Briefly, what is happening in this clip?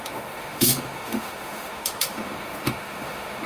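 Scattered clicks and light knocks of small hand tools and metal camera parts being handled on a workbench.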